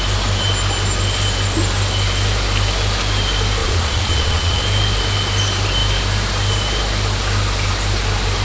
SBG, Font de la Teula - tractor arando
Ambiente en el sendero, a su paso por la fuente de la Teula. Insectos, algunas aves y un sonido peculiar, los chirridos de un tractor que se encuentra arando en un campo cercano.
St Bartomeu del Grau, Spain